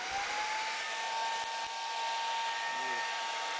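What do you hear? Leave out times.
Bosch Quattro Ion hair dryer running.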